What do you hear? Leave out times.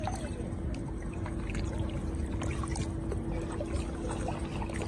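Small splashes and dribbling water as a small fish on a fishing line is pulled up through the lake surface and lifted out, with light scattered ticks.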